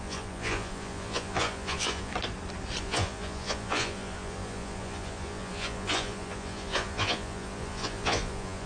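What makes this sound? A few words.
cards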